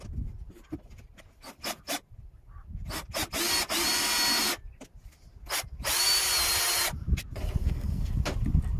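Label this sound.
drill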